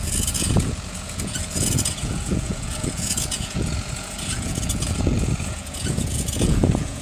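Bicycle ridden over a rough, freshly graded dirt track, with irregular bumps and rattles as the wheels hit the loose ground, and wind buffeting the microphone.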